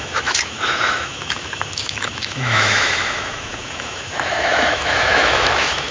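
Wet sucking and slurping mouth sounds with small clicks as a man sucks the marrow out of a horn, then breathy noise that swells a little after five and a half seconds in.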